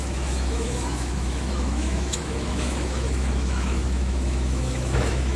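Steady low background rumble, with a sharp click about two seconds in and a brief louder knock near the end.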